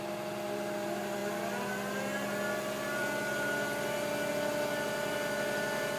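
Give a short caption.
Mobile crane's diesel engine revving up to work the hoist.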